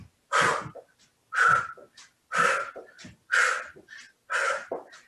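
A woman's sharp exhales, about one a second, in time with butt-kicker steps during a cardio warm-up.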